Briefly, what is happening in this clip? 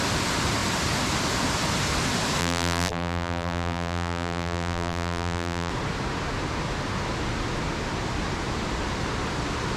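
Steady rush of a waterfall, a dense even roar of falling water.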